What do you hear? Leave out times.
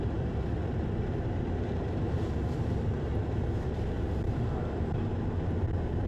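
Steady low rumble of a Ford F-250 Super Duty pickup on the move, heard from inside the cab: road and tyre noise with the drivetrain running underneath.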